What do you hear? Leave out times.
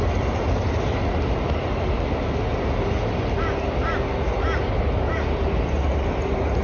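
Steady low outdoor rumble.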